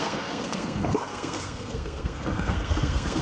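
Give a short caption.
Sea water rushing and splashing along a surfski paddled on open ocean swell, with wind buffeting the microphone in irregular low gusts.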